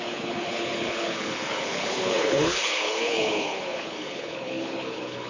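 A car drives past, growing louder to a peak about two and a half seconds in, its engine note dropping sharply in pitch as it goes by, then fading.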